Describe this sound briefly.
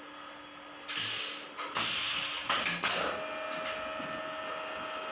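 HDPE bottle blow-moulding machine running through its cycles.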